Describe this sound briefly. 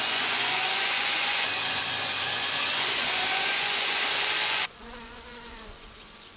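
Electric saw cutting wooden boards.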